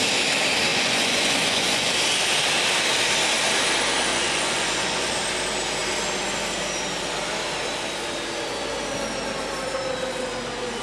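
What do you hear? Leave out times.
Sikorsky S-76C+ helicopter running on the ground, its twin Turbomeca Arriel turboshaft engines giving a steady high whine over the turning main rotor.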